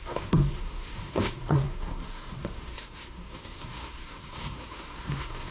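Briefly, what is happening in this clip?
Plastic shrink-wrap crinkling and tearing as it is peeled off a cardboard trading-card box.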